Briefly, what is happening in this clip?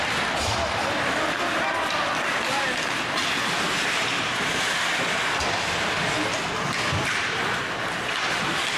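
Spectators at an ice hockey game talking and calling out over one another, with scattered clacks and thuds of sticks and puck on the ice and boards.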